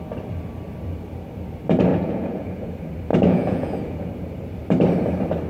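Fireworks shells bursting: three sharp booms about a second and a half apart, each trailing off in a long echo.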